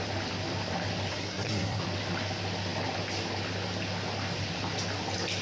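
Chicken curry simmering in a black iron kadai, a steady bubbling over a constant low hum, with one sharp knock about one and a half seconds in.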